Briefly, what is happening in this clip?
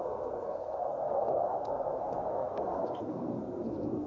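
Fighter jet passing overhead out of sight.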